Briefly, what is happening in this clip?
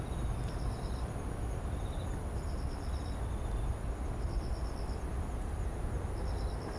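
Crickets and other night insects chirping.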